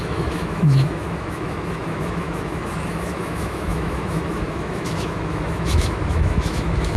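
Hands rubbing and sliding a sheet of drawing paper over a table, with a few light taps and low thumps as the sheet is shifted and turned near the end. There is a brief louder sound about a second in.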